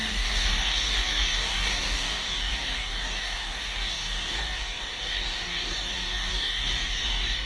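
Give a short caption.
Honda CB400 Super Four's inline-four engine under way, heard from the saddle beneath heavy wind rush on the microphone.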